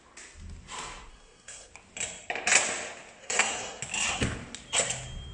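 A door being opened: its lever handle and latch clicking and rattling, with several sharp knocks, the loudest about two and a half seconds in, over a low rumble.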